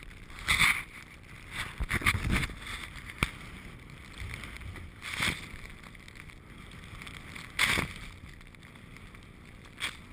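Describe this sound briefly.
Steady rushing hiss of skis or a snowboard sliding through deep powder snow, with wind buffeting the GoPro's microphone.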